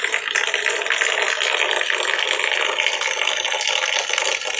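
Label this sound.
rain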